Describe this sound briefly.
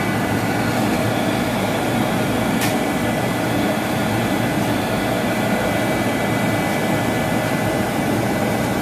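Handheld craft heat gun running with a steady whir and a faint whine, blowing hot air to dry wet marbled paint.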